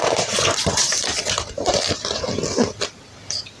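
A page of a picture book being turned by hand: paper rustling and crinkling with small knocks, stopping about three seconds in.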